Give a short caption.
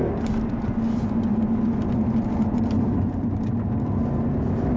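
The 2014 Jaguar XKR's supercharged 5.0-litre V8 heard from inside the cabin, driven hard on track: a steady loud drone.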